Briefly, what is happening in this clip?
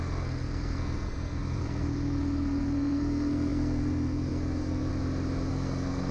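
BMW R1150 GS boxer-twin engine running under way.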